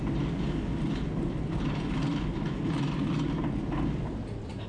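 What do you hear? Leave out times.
Metal shopping trolley rolling over a tiled supermarket floor, its wheels rumbling steadily and the wire basket rattling with many small clicks.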